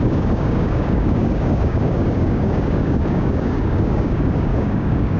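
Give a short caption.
Steady road and wind noise of a car driving in traffic, with wind rumbling on the microphone.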